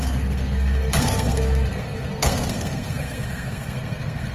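Shovels and a rake scraping and striking on fresh asphalt a couple of times, over a steady low engine hum that drops away about two seconds in.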